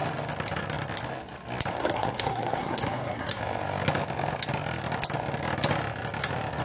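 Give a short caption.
Beyblade spinning tops battling in a clear plastic stadium: rapid clacks as the tops strike each other and the stadium wall, over the scraping whirr of their tips on the floor. The clashing is densest for the first two-thirds and thins out later.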